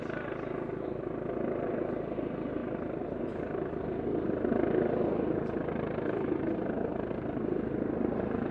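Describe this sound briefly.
Police helicopter flying overhead: a steady rotor and engine drone that swells slightly a couple of times as it circles.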